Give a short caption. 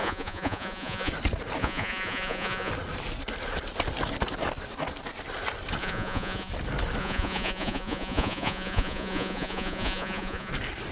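Mountain bike descending a rough downhill trail at speed: tyres rolling and crunching over dirt and rocks, with a dense, irregular clatter of small knocks from the bike over the bumps.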